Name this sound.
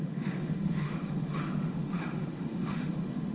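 fishing reel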